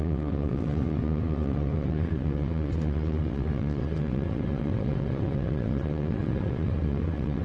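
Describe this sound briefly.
Airbus A319 in its initial climb after takeoff, heard inside the cabin beside the wing: the IAE V2522-A5 turbofan running steadily with a deep rumble and several held tones over air noise.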